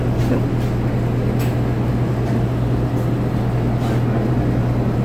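Steady drone of a commercial kitchen's ventilation, with a constant low hum under an even rush of air, and a few faint clicks.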